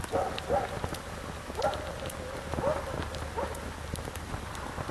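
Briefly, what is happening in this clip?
Small fire of crumbled pine resin crackling on a bed of leaves, with irregular pops.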